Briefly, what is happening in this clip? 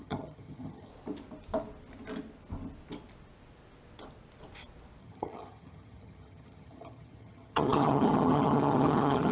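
Small clicks and taps of a bit being fitted into a drill press chuck.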